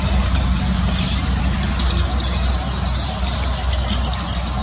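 Steady low hum of an idling vehicle engine, with insects and birds chirping faintly above it.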